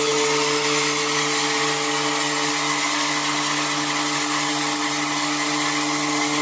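Rexroth A10VO71 axial piston hydraulic pump running on an electric-motor test bench under a pressure test after its rebuild: a steady whine of several held tones over an even hiss. One of the lower tones fades out near the end.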